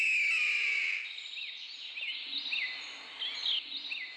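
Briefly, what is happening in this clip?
Birds calling and chirping.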